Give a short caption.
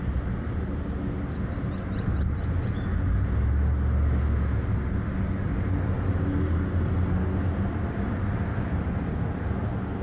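Airport ambience: a steady low rumble of distant jet aircraft and traffic, mostly low-pitched. It dips and jumps abruptly a few times as the shots change.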